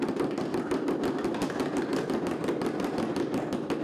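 Three handmade drums, plastic buckets with packing-tape heads, beaten hard and fast with empty plastic PET bottles. The many overlapping hits make a loud, dense, unbroken clatter.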